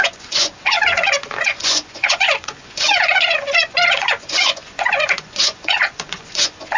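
Sticky tape being pulled off its roll and pressed down in a series of short, squeaky, crackling rips, about a dozen of them.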